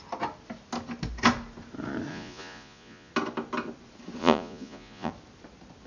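Irregular metallic clinks and knocks as a screwdriver and small metal parts are handled against the sheet-metal case of a Propex HS2800 propane furnace. They come in two bunches with a short lull between them.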